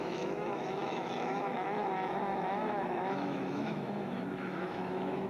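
Inboard racing powerboat engine running, its pitch wavering up and down.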